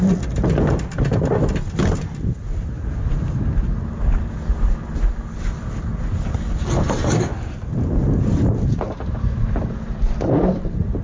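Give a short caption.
Semi-trailer rear doors being swung shut and latched.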